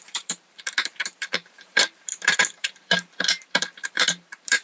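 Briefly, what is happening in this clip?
Steel hobby-knife blade scraping and picking rust and grime out of the recessed cast-iron lettering on a bolt cutter handle.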